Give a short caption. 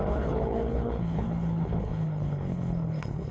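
Small motorcycle engine running under way with road and wind noise.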